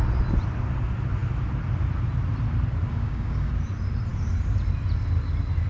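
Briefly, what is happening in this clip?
Outdoor woodland recording with a steady low rumble throughout, over which small birds chirp and call on and off.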